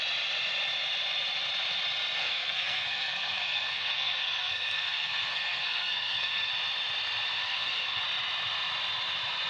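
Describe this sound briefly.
HO-scale model Union Pacific diesel locomotives and coal cars running along the layout track.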